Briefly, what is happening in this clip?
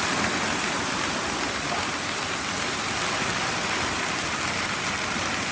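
Flex Top Bottom 600-4U brush sanding machine running, its rotating top and bottom abrasive brush drums working boards as they feed through.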